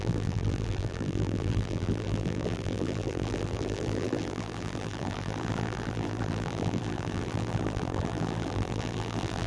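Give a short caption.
Steady outdoor hiss of wind on the microphone during snowfall, with scattered faint crackles.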